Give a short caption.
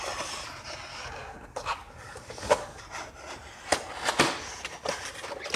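Cardboard packaging being handled and opened: irregular rustling, scraping and sharp taps of cardboard boxes and flaps.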